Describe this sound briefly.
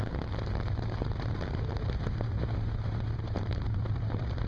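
Motorboat running up a river: a steady low engine drone under a continuous hiss of rushing, splashing water and wind.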